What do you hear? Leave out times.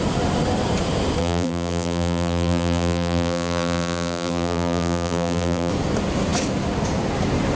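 Steady din of garment-factory sewing machinery running, with a steady hum and a few sharp clicks.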